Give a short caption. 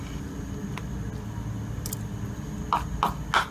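Scattered light clicks and taps of a kitchen utensil as pounded spice paste is scraped into an aluminium pot of coconut milk.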